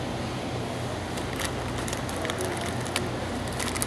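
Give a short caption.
Supermarket room tone: a steady low hum with scattered small clicks and taps.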